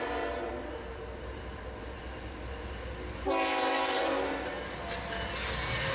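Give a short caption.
Diesel freight locomotive's air horn sounding four blasts.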